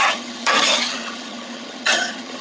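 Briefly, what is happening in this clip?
Metal utensil scraping and clinking against a frying pan as steak, peppers and onions are stirred into a thick gravy paste, over a steady low sizzle. The sharp scrapes come in bunches.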